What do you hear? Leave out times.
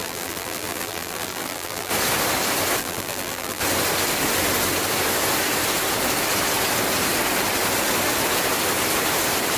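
Heavy rain falling steadily and splashing on waterlogged ground, with a stream of runoff pouring off a roof edge.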